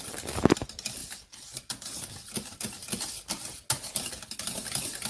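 Wire whisk clicking and scraping against the saucepan as beaten egg is mixed gently into thick béchamel sauce: a fast, irregular run of small ticks, with one louder knock about half a second in.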